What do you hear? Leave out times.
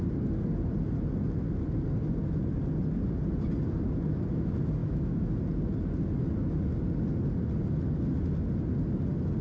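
Boeing 737-800 takeoff roll heard from inside the cabin over the wing: a steady, heavy low roar of the CFM56 turbofans at takeoff thrust together with the rumble of the wheels on the runway.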